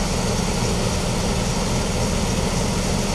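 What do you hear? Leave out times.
Steady low rumble of a vehicle engine idling.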